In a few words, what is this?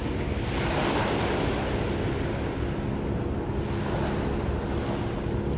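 ocean waves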